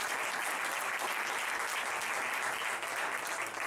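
Spectators applauding, a dense patter of many hands clapping that thins and dies away near the end.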